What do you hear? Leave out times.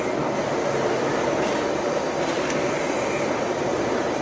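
Pneumatic 2D wire bending and butt welding machine at work: a steady mechanical running noise.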